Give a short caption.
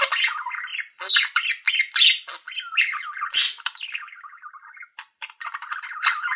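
Several budgerigars chattering: quick, overlapping chirps, squawks and warbles.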